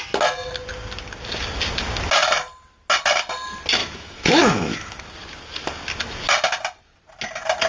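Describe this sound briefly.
Pneumatic impact wrench run in short bursts to spin the already-loosened lug nuts off a truck's front wheel, each burst winding down in pitch when the trigger is released. Metal clinks come between the bursts as the nuts and tool are handled.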